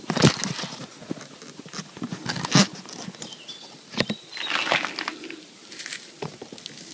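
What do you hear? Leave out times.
Close handling noise: scattered knocks and clicks.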